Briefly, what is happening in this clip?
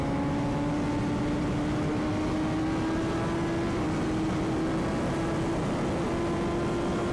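Superbike engine at highway cruise under heavy wind rush on the microphone.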